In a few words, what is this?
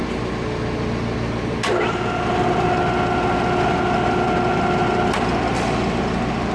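drill press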